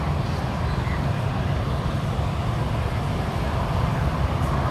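Steady outdoor urban background noise: a constant low rumble with a faint general hum of the street around it.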